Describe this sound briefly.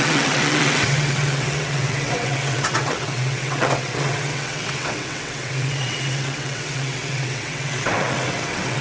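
Girak six-seater detachable gondola lift station running, a steady low mechanical hum with noise of the cabins moving through the station, and people's voices.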